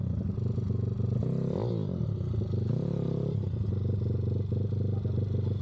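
YCF 150 SM pit bike's single-cylinder four-stroke engine running at low speed, with two short throttle blips where the pitch rises and falls, about one and two and a half seconds in.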